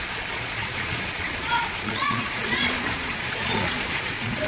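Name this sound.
insect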